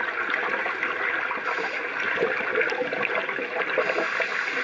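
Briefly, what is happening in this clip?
Scuba divers' breathing heard underwater through the camera: a steady muffled hiss and crackle.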